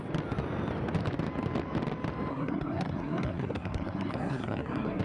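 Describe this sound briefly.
Fireworks display in a dense barrage: many shells bursting in quick succession, overlapping bangs and crackling without a break.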